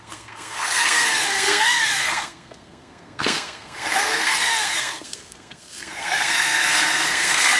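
Chainsaw revved up in three bursts of about two seconds each, its pitch rising and falling as it cuts, with a sharp crack between the first and second bursts.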